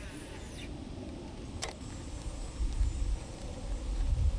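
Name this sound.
wind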